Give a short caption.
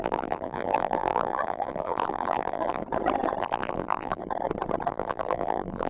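Experimental noise soundtrack: a loud, dense, machine-like mass of sound, steady throughout and crackling with many small clicks.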